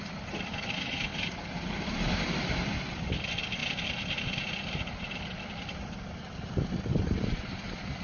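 Rice combine harvester engine running steadily while the machine stands still, with a high hiss that comes and goes. A few low thumps come near the end.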